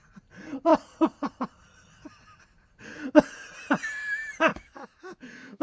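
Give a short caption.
A man laughing heartily in about five bouts of rapid ha-ha pulses with short breaks between them.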